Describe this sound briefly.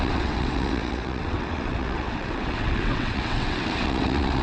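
Rough surf breaking on a shingle beach, with wind buffeting the microphone.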